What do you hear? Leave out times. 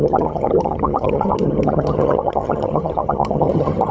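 Underwater gurgling and bubbling picked up by a camera microphone submerged in seawater: muffled, with a constant crackle of tiny clicks and pops.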